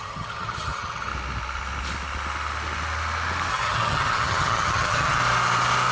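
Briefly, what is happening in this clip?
Mahindra Thar's diesel engine running as the 4x4 pushes through deep snow.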